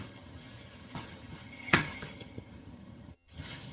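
A few faint, short knocks and clicks, the sharpest about two seconds in, with a brief dead dropout in the sound shortly before the end.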